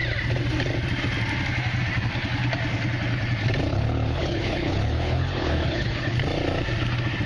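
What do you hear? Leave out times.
Quad bike engine revved again and again, its pitch rising and falling, as the machine is worked through deep mud and water.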